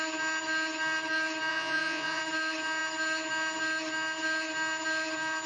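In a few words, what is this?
CNC router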